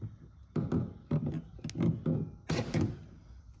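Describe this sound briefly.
Locking pliers and a flathead screwdriver clicking and knocking against a blind rivet's stem as it is twisted by hand.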